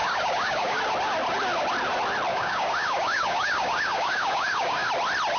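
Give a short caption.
Police vehicle siren in a fast yelp.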